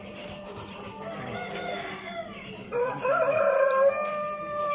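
A rooster crowing: one long crow that starts about three seconds in and lasts about two seconds, over a background of other chickens clucking.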